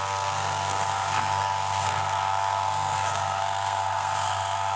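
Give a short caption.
UM328 brush cutter's small engine running at high speed while its 2.4 mm nylon line cuts grass. The engine note wavers steadily, with its pitch sagging briefly a few times as the line takes load.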